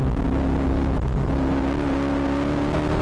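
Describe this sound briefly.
Katech-built V8 of a C6 Corvette Z06 race car under way, heard from inside the cockpit. The engine runs at about 4,000 to 5,000 rpm, and its note steps up and down in pitch a few times as the car takes corners.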